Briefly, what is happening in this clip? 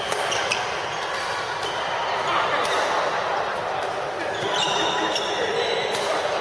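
Racket strikes on shuttlecocks, sharp clicks at irregular intervals, from several badminton courts, over a steady murmur of voices echoing in a large sports hall.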